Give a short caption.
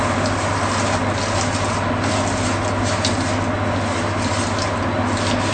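Ground chicken sizzling in sesame oil in a frying pan while being stirred and broken up with wooden chopsticks, with scattered crackles and taps over a steady low hum.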